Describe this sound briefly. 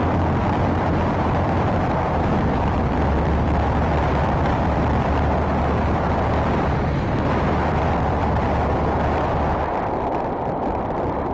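Royal Enfield Continental GT 535's single-cylinder engine running hard at expressway speed, under a heavy rush of wind over the microphone.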